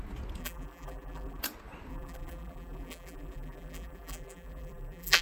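Scattered light clicks and taps from a small screwdriver and the laptop's plastic and metal parts as the Wi-Fi card is worked loose, with a few louder clicks in quick succession near the end.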